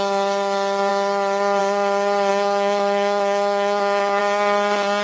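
Boston Dynamics WildCat quadruped robot's on-board combustion engine running with a steady, unchanging buzz while the robot gallops. A few faint clicks come through from about two and a half seconds in.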